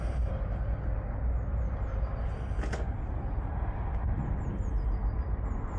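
Outdoor background noise: a steady low rumble with faint high chirps and a single click about three seconds in.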